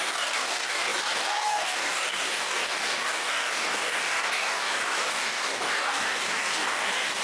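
Audience applauding, a steady even clapping at the end of a performance.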